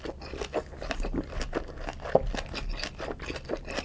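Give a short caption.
Close-miked eating of noodle soup.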